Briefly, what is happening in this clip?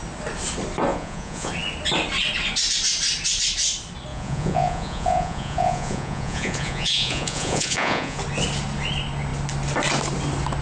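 A Rhodesian ridgeback puppy tussling with a broom: irregular scrapes, knocks and clicks of bristles, handle and paws on the floor.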